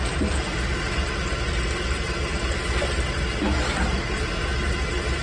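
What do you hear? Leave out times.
Grain mill running steadily as it crushes malt, a constant low hum under a rustling grind, with scattered short ticks and crackles from the kernels.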